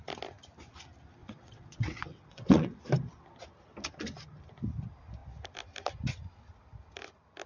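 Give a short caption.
Scattered clicks, knocks and rustling of someone moving about and handling things in a pickup truck's cab.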